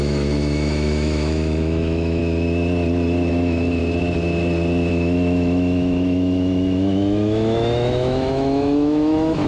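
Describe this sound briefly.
Triumph sport motorcycle engine heard from the rider's seat under way.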